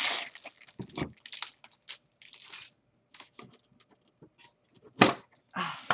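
Cellophane wrapping crinkling and tearing as it is pulled off a metal tin, then light handling clicks and rustles, with one sharp knock about four and a half seconds in as the tin is opened.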